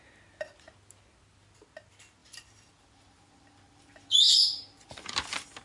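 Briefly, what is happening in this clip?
A metal spoon stirring melting butters and oils in a pan, with a few light clinks.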